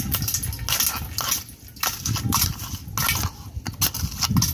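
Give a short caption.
Knife blade scraping a sticky rice-and-bran bait mash out of a plastic cup into an earthenware pot: a run of short scrapes and soft squelches, with the blade clicking against the cup and the clay rim.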